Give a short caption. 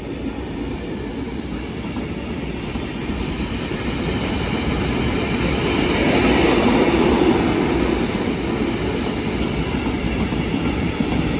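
A train passing through a station without stopping.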